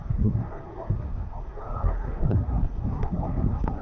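Water sloshing and irregular knocks and bumps as divers in drysuits wade and heave something heavy through shallow water, the sharpest knock about two and a half seconds in, with faint indistinct voices.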